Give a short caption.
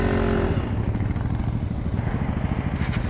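Motorcycle engine revving hard, its pitch climbing and holding in two long pulls.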